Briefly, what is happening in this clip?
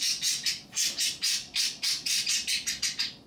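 Budgerigar screeching in a tantrum.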